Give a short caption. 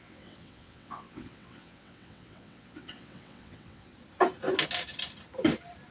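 Mostly quiet.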